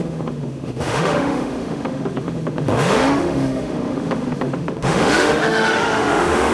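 A car engine revving hard three times, each rev climbing in pitch and then holding at high revs, with abrupt jumps between the revs.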